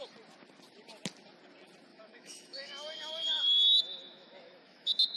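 Referee's whistle: one long blast rising slightly in pitch, then two short blasts near the end, stopping play. Before it, a single sharp thump of the ball being kicked and players shouting.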